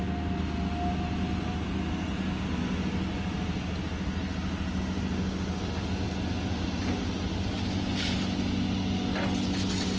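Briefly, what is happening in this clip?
Caterpillar hydraulic excavator's diesel engine running steadily while it digs dirt and loads a dump truck. Scattered clanks and knocks come from the bucket and its linkage.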